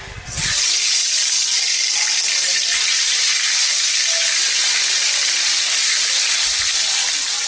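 Eggs sliding into hot oil in a karahi and frying, a loud steady sizzle that starts about half a second in and cuts off suddenly near the end.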